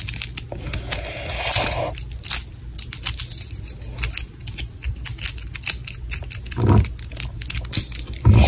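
Miniature GAN 3x3 speed cube being turned by hand: a run of quick, irregular plastic clicks as the layers turn, with a louder burst of turning and handling near the end.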